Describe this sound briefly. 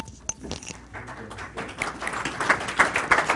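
Scattered footsteps and light knocks.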